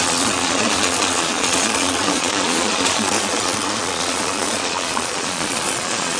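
Wood lathe spinning a spindle while a motor-driven rotary cutter head carves its profile: a loud, steady whir and hiss of cutting wood over a low machine hum. It cuts off suddenly near the end, leaving a quieter steady hum.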